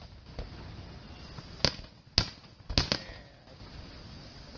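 Aerial firework shells bursting: a faint pop in the first second, then a quick run of sharp bangs about two to three seconds in, with a low rumble between them.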